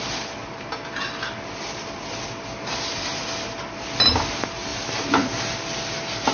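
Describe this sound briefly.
Sliced raw pork being mixed by a plastic-gloved hand into soy-sauce marinade in a ceramic bowl: irregular wet rustling and handling.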